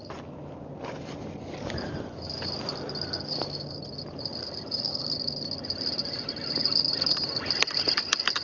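A steady, high, single-pitched insect trill, cricket-like, sets in about two and a half seconds in and carries on, over a faint low hum. Light clicks and rustles of fishing rods and line being handled come and go, growing busier near the end.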